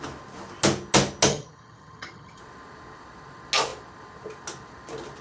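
Painting supplies being handled on a rolling cart: three sharp knocks in quick succession about half a second in, a single knock about three and a half seconds in, and a few lighter clicks between.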